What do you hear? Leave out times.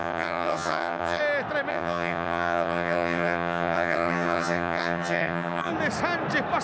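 Television football commentator's goal call.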